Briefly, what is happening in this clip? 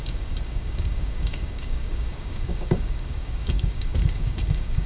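Irregular small clicks and taps of metal parts and an airsoft gearbox shell being handled on a plastic work mat during disassembly.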